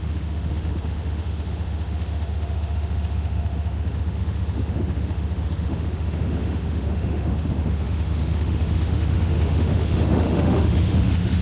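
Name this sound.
diesel locomotive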